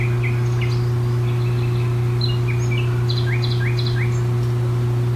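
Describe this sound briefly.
Small birds chirping in short repeated notes over a steady low hum.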